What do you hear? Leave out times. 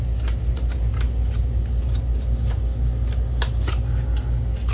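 Light clicks and rattles of metal and plastic parts being handled and seated as a projector's lamp and lamp-fan bracket are fitted into the chassis, over a steady low hum.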